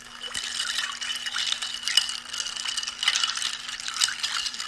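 Ice cubes rattling and clinking against a rocks glass as a whiskey old fashioned is stirred with a thin metal stir stick, a steady jangling that stops at the end.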